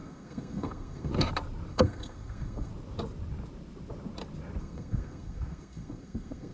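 Knocks and thumps from gear being handled on a plastic fishing kayak, the two loudest about one and a half seconds in, over a constant low rumble.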